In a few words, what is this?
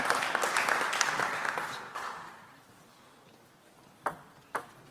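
applause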